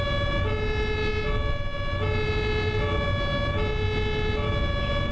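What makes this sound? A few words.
siren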